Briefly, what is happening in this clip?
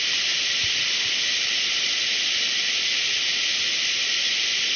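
Steady rushing of river water pouring over a small weir of rocks.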